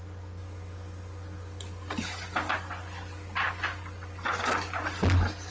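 Sheets of paper being handled and swapped, with several short rustles from about one and a half seconds in and a loud dull thump near the end, over a steady low hum.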